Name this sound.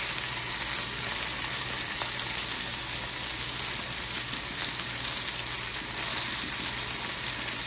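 frying chicken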